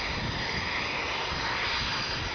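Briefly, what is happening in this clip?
Eurofighter Typhoon's twin jet engines on the take-off run.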